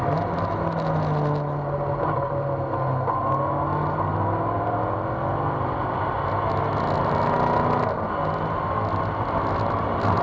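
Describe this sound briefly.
Engine of an open-cockpit track car heard onboard at speed, its pitch rising and falling as the driver accelerates and brakes through the gears.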